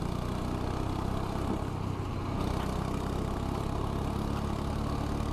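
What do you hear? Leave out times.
Go-kart engine running hard from the driver's seat, its pitch shifting as the driver lifts and gets back on the throttle.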